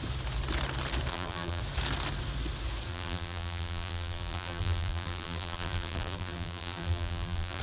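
Heavy monsoon rain falling on a car's windshield and body, heard from inside the cabin as a steady hiss, over the constant low rumble of the car driving on a wet road. Brief louder hissing surges come several times at uneven intervals.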